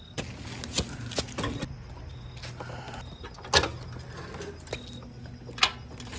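Sharp knocks and clunks from a heavy touring motorcycle being walked and handled by its rider, over a steady low hum; the loudest knock comes about three seconds in, another near the end.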